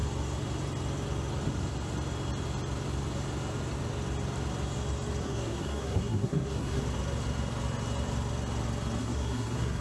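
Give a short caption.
Steady running of an engine together with the rush of a propane burner flame on thermoplastic marking equipment.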